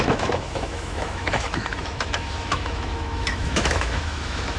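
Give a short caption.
Scrap metal being handled: irregular clanks and knocks.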